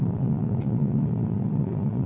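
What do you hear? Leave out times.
Steady low rumble of airliner cabin noise in flight, the engines and rushing air heard from inside the cabin at a window seat.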